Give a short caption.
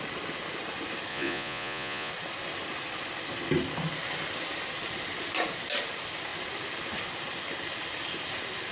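Chicken in tomato sauce sizzling steadily in a non-stick wok.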